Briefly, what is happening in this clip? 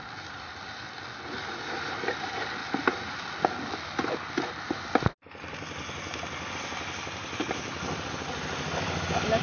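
Onions and ginger-garlic paste sizzling in a kadhai, being fried for a curry masala, with a metal slotted spoon scraping and tapping against the pan as it is stirred.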